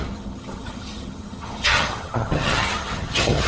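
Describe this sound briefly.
Metal drywall knife scraping and wiping joint compound along a paper-taped butt seam on a drywall ceiling, in about five long strokes.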